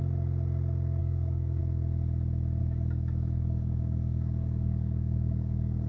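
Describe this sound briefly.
R53 Mini Cooper S's supercharged 1.6-litre four-cylinder engine catching from a start and briefly rising in revs.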